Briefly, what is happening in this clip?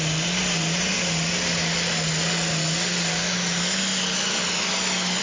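Farmall hot farm stock pulling tractor's diesel engine at full throttle, pulling the weight sled, with a steady high whine over the engine note.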